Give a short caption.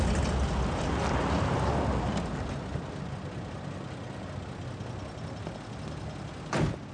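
A GAZ-21 Volga taxi pulling up and idling.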